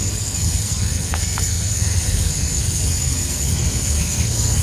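Rural outdoor ambience: a steady, high-pitched insect drone over a low, steady rumble, with two short faint clicks about one and a half seconds in.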